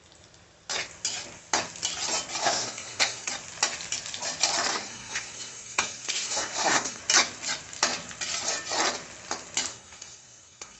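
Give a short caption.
Metal slotted spatula scraping and clattering against a metal kadhai, stirring onions, peanuts and green chillies frying in oil over a faint sizzle.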